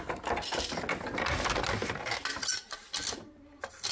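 Wooden handloom clattering as a weaver works the weft into a wool rug: a busy run of small wooden clicks and knocks, a short pause about three seconds in, then more clicks.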